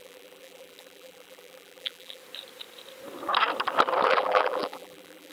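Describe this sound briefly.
Underwater recording of a king mackerel striking a live skipjack tuna bait on a rig.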